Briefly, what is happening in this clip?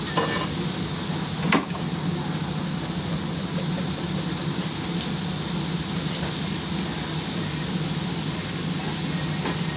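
Steady hissing noise over a low hum.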